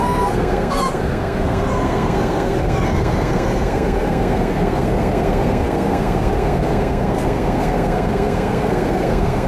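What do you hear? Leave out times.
Beagle puppy whimpering in short, high, wavering whines over steady car road noise inside the cabin.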